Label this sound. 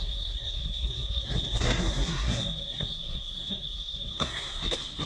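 coaster sled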